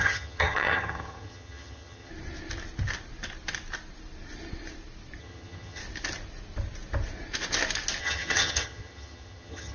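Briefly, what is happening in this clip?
Knife cutting through a slab of minced meat on baking paper, with scattered soft taps and crinkling of the paper as the wedges are pressed and separated by hand.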